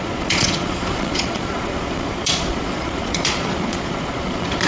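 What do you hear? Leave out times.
Scattered sharp clicks and taps of hand tools and metal parts as wires are hooked onto a dimmer switch's screw terminals and the switch is fitted into the wall box, with a few louder knocks and one brief scrape.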